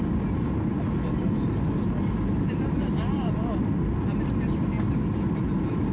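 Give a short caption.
Cabin noise of a Ryanair Boeing 737 on final approach: a loud, steady low drone of engines and airflow heard from a window seat over the wing.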